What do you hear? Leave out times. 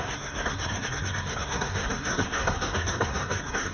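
Paintbrush scrubbing oil paint onto a stretched canvas in stretches of rubbing strokes, broken by a few short pauses.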